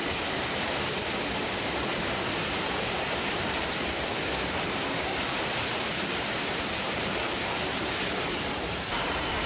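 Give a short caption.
Long rake of bogie box wagons on a freight train rolling past.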